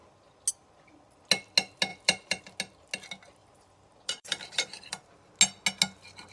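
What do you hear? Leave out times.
Fork and knife clinking and scraping against a plate while cutting an omelette, in several bursts of quick sharp clicks with short pauses between.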